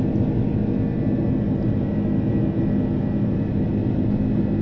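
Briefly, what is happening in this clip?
Inside the cabin of a Boeing 767-300ER climbing after takeoff: the steady rush of its jet engines and airflow.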